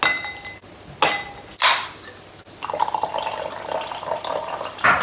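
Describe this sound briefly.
Ice cubes dropped into a stemless drinking glass, five sharp clinks with the glass ringing after each.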